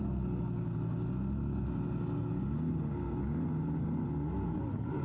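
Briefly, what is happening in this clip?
Devon GTX's modified Dodge Viper V10 running at low speed, its note rising and falling again and again as the car is driven off slowly.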